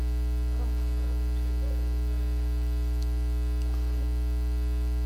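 Steady electrical mains hum, even and unchanging, under faint room noise.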